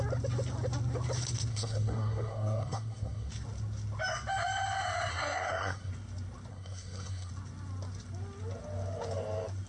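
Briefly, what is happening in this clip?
Backyard chickens clucking as they forage.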